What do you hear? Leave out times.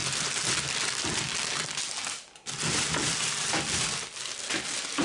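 Plastic packaging bag crinkling and rustling as it is pulled out and crumpled, in two long stretches with a short break between them.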